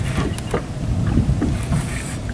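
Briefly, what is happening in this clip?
Small waves lapping and slapping against the hull of a bass boat, an uneven series of soft knocks, with occasional small clicks.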